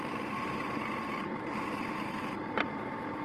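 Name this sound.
drill press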